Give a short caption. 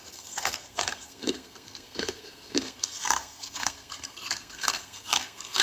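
Freezer frost being bitten and chewed.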